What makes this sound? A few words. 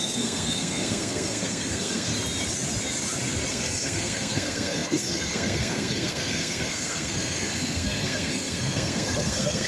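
freight train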